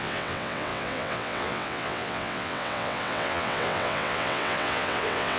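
A rushing creek: a steady wash of water noise, growing gradually louder.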